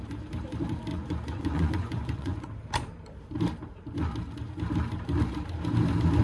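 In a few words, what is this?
sewing machine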